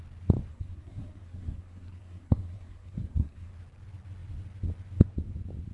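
Low steady hum with a few sharp knocks, the loudest about a second before the end.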